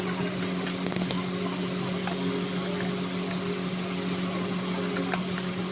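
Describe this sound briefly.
A utility knife cutting into a cardboard box, heard as scattered short clicks and scrapes as the blade scores the card and the box is handled, over a steady low motor hum such as an electric fan.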